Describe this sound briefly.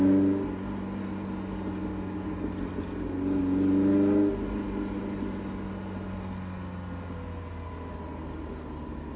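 Ferrari Mondial 3.2's V8 with a custom exhaust, heard from inside the cabin while driving.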